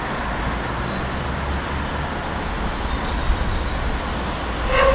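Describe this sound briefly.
Steady low rumble of distant city traffic.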